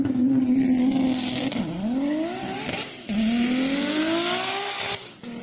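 Drag-racing cars accelerating hard down the strip: engine pitch climbs, drops at a gear change about one and a half seconds in and climbs again. The sound changes abruptly twice to another car's run, ending on a steadier, quieter engine note.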